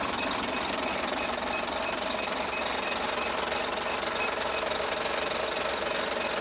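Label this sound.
truck engine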